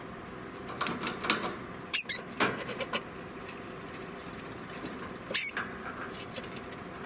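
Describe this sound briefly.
Male degu giving its alarm call.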